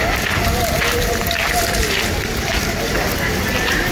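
Outdoor street ambience: indistinct voices of passers-by, with scattered short sounds over a steady low rumble.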